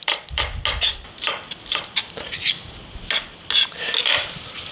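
Chef's knife chopping scallions on a wooden cutting board: a quick, uneven run of knife knocks, about four to five a second, stopping shortly before the end.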